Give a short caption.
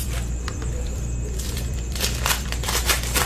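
Foil wrapper of a Panini Mosaic soccer card pack crinkling as it is torn open by hand and the cards are slid out, in short scattered crackles and clicks.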